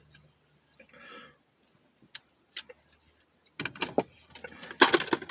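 Handling noises inside a car: a few isolated light clicks, then a flurry of clicks, knocks and rustling in the last two seconds as someone shifts about and handles things.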